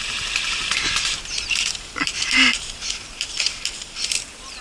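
Airsoft guns firing single shots: a string of sharp, irregular clicks, about eight over three seconds, after a second of hiss.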